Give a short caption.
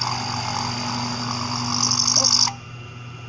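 Vertical milling machine's end mill cutting into an aluminium vacuum pump housing.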